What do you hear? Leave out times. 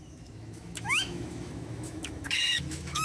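Several Alexandrine parakeets calling and chattering: bursts of short squawks and whistled, sliding notes, with brief pauses between clusters of calls.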